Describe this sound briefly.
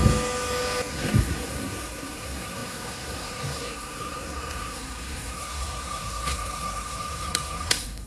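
Small battery-powered mini fans running with a steady whirring hum and a thin high whine.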